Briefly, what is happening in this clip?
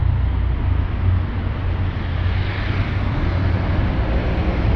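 City street traffic noise.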